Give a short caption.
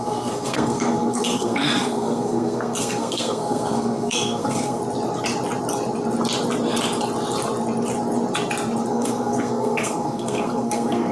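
Close-up eating sounds of people chewing fried chicken with their fingers and mouths: scattered wet smacks and clicks.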